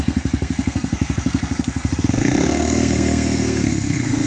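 Honda CBR300R single-cylinder engine through an aftermarket Akrapovič slip-on exhaust. It idles with a quick, even beat, then about two seconds in the throttle is opened and the revs climb and hold at a higher note, easing back near the end.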